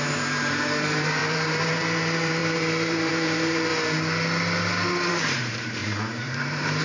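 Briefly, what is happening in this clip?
Electric centrifugal juicer's motor running steadily while juicing beetroot, orange and green apple.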